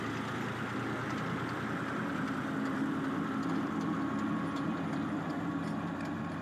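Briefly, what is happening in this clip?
Ghazi tractor's diesel engine running steadily under load as it drives a rotavator tilling soil. It grows gradually louder over the first two thirds as the tractor comes closer.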